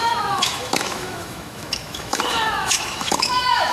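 Tennis rally: about five sharp pops of the ball off rackets and court. Three of them are each followed by a player's loud grunt that falls in pitch.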